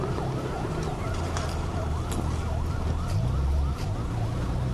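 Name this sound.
siren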